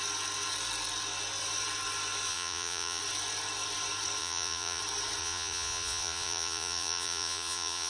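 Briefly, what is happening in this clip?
Jewelry lathe's electric motor running steadily while a hand-held diamond-plated wheel grinds against a spinning ring, a continuous grinding hiss over the motor's hum.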